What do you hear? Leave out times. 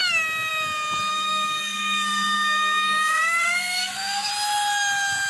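Handheld trim router running at high speed while its bit cuts along the edge of a thick wooden block. Its whine falls and rises in pitch several times as the cut loads and frees the motor.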